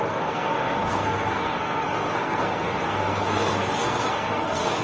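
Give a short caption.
Nut-and-screw-type plano milling machine running: a steady mechanical drone with a constant high whine and a low hum that comes and goes.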